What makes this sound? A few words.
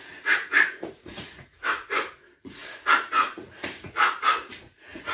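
breathing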